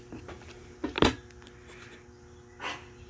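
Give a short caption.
Light handling noises at a workbench: a scattered series of soft clicks, knocks and rustles.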